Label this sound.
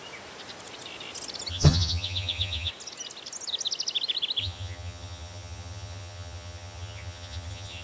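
bird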